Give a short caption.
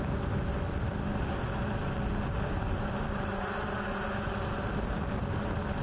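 Yuneec Typhoon H hexacopter drone's motors and propellers in flight: a steady whirring hum with a faint high whine above it.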